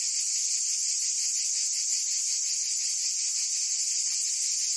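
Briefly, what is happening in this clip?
Running water with birds chirping.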